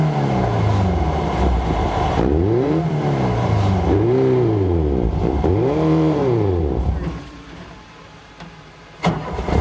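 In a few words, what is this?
car engine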